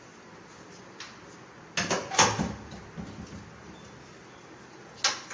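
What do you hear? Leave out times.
A door being opened and shut.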